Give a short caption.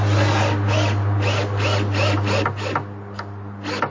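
Cordless drill driving a 3-inch screw through a 2x2 into a 2x4 post. The motor runs steadily.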